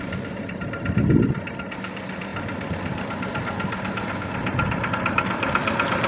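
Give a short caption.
Single-cylinder diesel engine of a two-wheel walking tractor running with a steady chug while it pulls a trailer.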